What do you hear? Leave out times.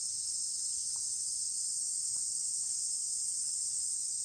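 Steady, high-pitched chorus of forest insects, unbroken throughout.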